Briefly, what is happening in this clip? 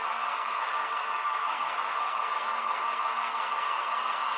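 Onboard sound system of a Broadway Limited Paragon 2 HO-scale EMD SW7 switcher model, playing a diesel engine running steadily through the model's small speaker. It grows a little louder as the locomotive passes close.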